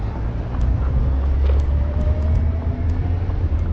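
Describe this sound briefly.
Road traffic passing close by.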